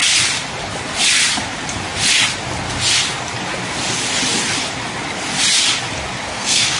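Broom swishing across wet paving stones, about one stroke a second with a short pause midway, over the steady hiss of rain.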